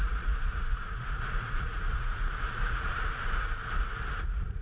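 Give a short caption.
Toyota Corolla driven hard on a wet track, heard from a camera mounted outside on the car body: heavy wind buffeting over the engine and tyre noise.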